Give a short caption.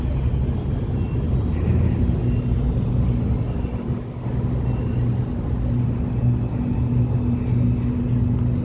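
Sydney Trains Waratah electric double-deck train standing at the platform, humming steadily with a low, even drone from its on-board equipment.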